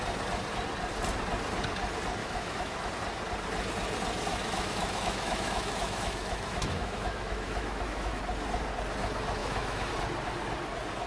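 Diesel engine of a 1980 Škoda RTO fire truck running steadily, back to life after standing for ten years.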